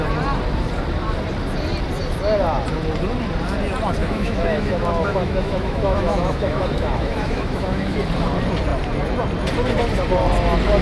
Ascolto il tuo cuore, città. I listen to your heart, city, Chapter LXXXVII - Monday at Piazza Vittorio with Frecce Tricolori passage in the time of COVID19 soundscape
"Monday at Piazza Vittorio with Frecce Tricolori passage in the time of COVID19" soundscape
Chapter LXXXVII of Ascolto il tuo cuore, città. I listen to your heart, city
Monday, May 25th 2020. Piazza Vittorio Veneto, Turin, with Frecce Tricolori aerobatic aerial patrol seventy-six days after (but day twenty-two of Phase II and day nine of Phase IIB and day three of Phase IIC) of emergency disposition due to the epidemic of COVID19.
Start at 2:58 p.m. end at 3:28 p.m. duration of recording 30’’00”
Coordinates: lat. 45.06405, lon. 7.69656
Piemonte, Italia